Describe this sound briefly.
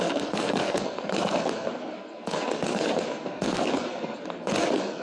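Fireworks display going off.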